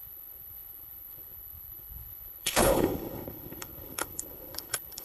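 A single shot from a Stevens 200 bolt-action rifle in .223, sudden and loud, coming a little under three seconds in, with a short decaying tail. It is followed by a quick run of sharp metallic clicks as the bolt is worked.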